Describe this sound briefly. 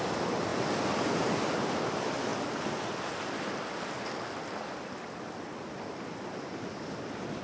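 Ocean surf.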